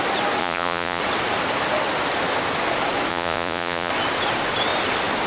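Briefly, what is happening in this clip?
Waterfall: a steady, even rush of falling water. A few faint high chirps are scattered through it.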